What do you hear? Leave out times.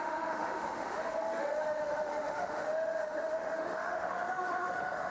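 Loud, steady, echoing din of an indoor pool during a water polo game: players splashing and voices calling, blended into one wash, with several sustained tones running through it.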